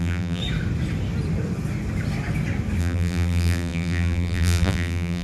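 Small birds chirping in short, scattered calls over a steady low rumble, with a sharp click about five seconds in.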